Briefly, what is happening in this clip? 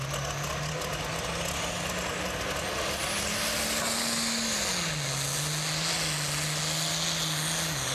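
International 1066 Turbo pulling tractor's turbocharged diesel at full throttle hauling the weight sled.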